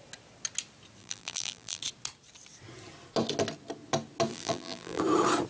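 Small plastic Lego pieces being handled and set down on a Lego baseplate: a string of light, sharp clicks, thicker a little past halfway, then a brief rubbing sound near the end.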